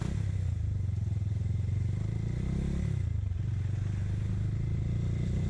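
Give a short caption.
Small motorcycle engine running under way, its revs climbing and falling with the throttle and gear changes.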